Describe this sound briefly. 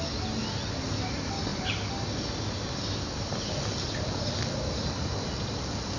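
Outdoor ambience of insects chirping steadily high up, with short bird calls now and then and a low steady hum underneath.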